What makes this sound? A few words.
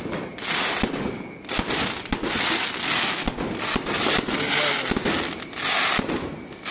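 fireworks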